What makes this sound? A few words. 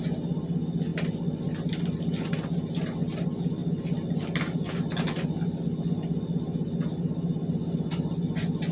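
room hum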